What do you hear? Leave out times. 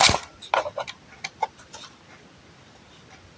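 Contax D SLR being wound, with a run of ratcheting clicks.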